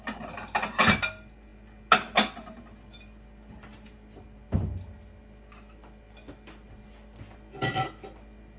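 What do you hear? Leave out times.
Dishes and cutlery clinking and clattering in irregular bursts.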